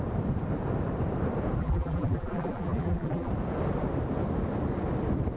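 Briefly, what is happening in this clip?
Steady, loud wind buffeting the microphone of a rider travelling down a high-speed zip wire at close to 100 mph. A faint high whine comes and goes.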